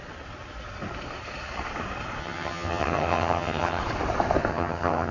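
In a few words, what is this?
rain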